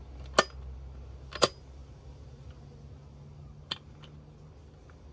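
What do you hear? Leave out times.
Steel gearbox parts clicking and clinking as gears and shafts are fitted by hand into the open crankcase of a Suzuki RM85 two-stroke engine: a string of small clicks.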